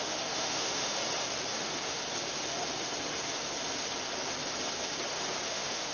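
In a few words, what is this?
steam locomotive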